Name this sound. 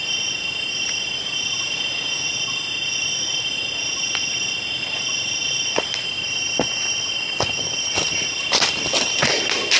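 insects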